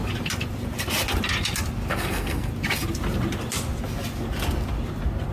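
Footsteps and light clanks on a metal ladder and steel scaffolding as someone climbs: scattered clicks and knocks, the loudest about three and a half seconds in.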